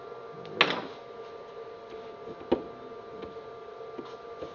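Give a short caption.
Metal knocks and clicks from handling the aluminium reel and hex-key tool.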